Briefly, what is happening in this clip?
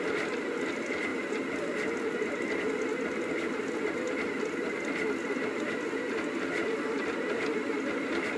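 Rostock delta 3D printer's stepper motors running as they drive the print head through a print, a steady, busy whir of quickly shifting tones.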